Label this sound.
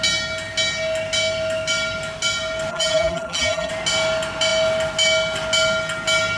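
steam locomotive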